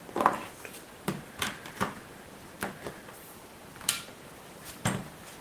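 Light plastic knocks and clicks of a Medion Akoya E1210 netbook's case being handled, turned over and set down: about ten short, irregularly spaced taps.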